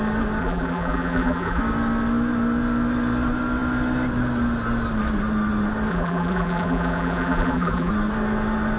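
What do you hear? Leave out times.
Citroën Saxo Group A6 rally car's 1.6-litre four-cylinder engine, heard from inside the cabin, pulling hard.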